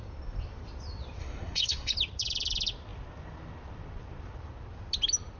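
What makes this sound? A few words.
goldfinch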